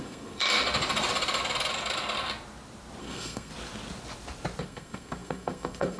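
Cap twisted off a bottle of oyster sauce with a rasping crackle lasting about two seconds. Then, as the bottle is tipped over a stainless steel bowl, comes a run of quick clicks, about four or five a second and growing louder, while the thick sauce glugs out.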